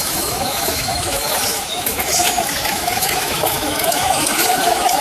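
Small electric motor and gears of a Reely Free Men RC scale crawler whining as it creeps forward over the forest floor. Sharp clicks and crackles of its tyres going over twigs and dry leaves, coming more often from about two seconds in.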